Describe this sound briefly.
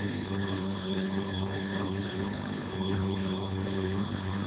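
The 5 hp engine of a CY80 mini rotary tiller runs steadily at working speed while its six rotary tilling blades dig through the soil. The pitch stays even, with only slight wavers as the load changes.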